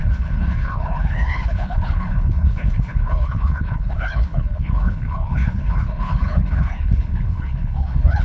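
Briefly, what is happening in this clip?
Simulated rocket-launch rumble played through a ride capsule's speakers, a heavy steady low noise.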